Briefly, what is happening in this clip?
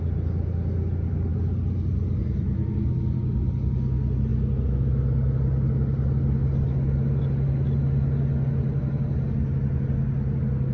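2011 Orion VII 3G bus's Cummins ISL9 diesel engine running steadily.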